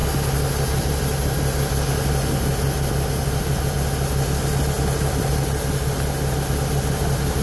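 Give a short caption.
A diesel engine drones steadily while shelled corn pours from a grain cart's auger spout into a grain trailer.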